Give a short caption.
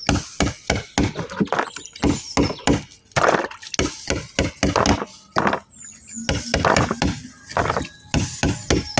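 Small hammer striking a heated galvanized steel pipe held in tongs.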